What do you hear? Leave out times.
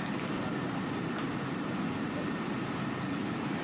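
Steady airliner cabin ventilation noise in an Airbus A380 parked at the gate during boarding: an even air hiss over a low hum, with a few faint clicks and knocks.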